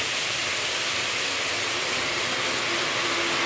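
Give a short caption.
Model trains running on a layout: a steady hiss of rolling noise with a faint, wavering hum of the small train motors.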